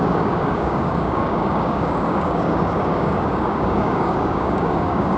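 Steady outdoor rumble and hiss with no distinct events or tones.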